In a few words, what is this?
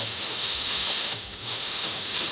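goat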